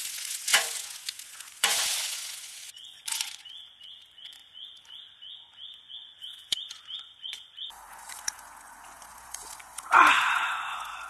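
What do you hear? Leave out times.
Meat sizzling and crackling on a wire grill over hot charcoal, with sharp clicks of tongs on the grate.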